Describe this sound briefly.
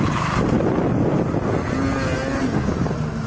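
Snowmobile engines revving hard in deep powder, the pitch climbing and falling again and again.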